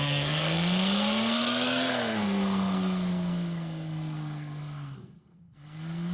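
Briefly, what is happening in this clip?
Straight-piped 4.0 litre straight-six of a 1997 Jeep Cherokee, running low with a quick blip.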